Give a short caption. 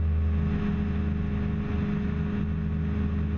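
Challenger II ultralight's pusher engine running steadily in level cruise flight, a constant low drone over a rush of air.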